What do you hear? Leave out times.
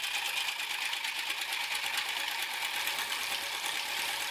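A turning tool cutting a spinning block of hard, dry old barn-beam wood on a Powermatic wood lathe, heard as a steady hiss of shaving wood with a fast, even flutter.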